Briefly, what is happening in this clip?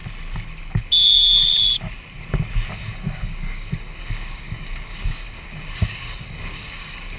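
Wind buffeting the microphone and water splashing and rushing beside a boat moving through light chop, with irregular small splashes.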